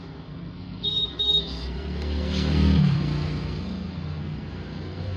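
Road traffic noise picked up in the background: a low rumble with two short high-pitched beeps about half a second in, then a vehicle passing that is loudest about two and a half seconds in.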